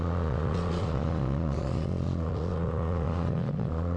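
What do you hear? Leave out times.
Yamaha Banshee 350's two-stroke parallel-twin engine running through a DMC 916 exhaust.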